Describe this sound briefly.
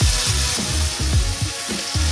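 Blended chili-and-shallot spice paste sizzling steadily as it is sautéed in hot oil in a metal wok, with a spatula stirring and scraping it and knocking lightly against the pan.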